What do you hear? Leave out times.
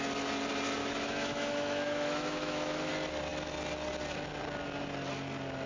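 Spec E30 BMW race car's 2.5-litre straight-six heard from inside the cockpit at racing speed, its note rising and falling with throttle and gear changes.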